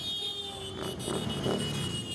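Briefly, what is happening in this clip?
A procession of motorcycles riding past one after another, engines running steadily.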